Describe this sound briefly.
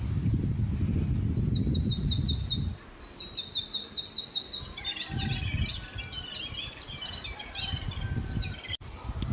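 Small songbirds chirping: repeated high chirps.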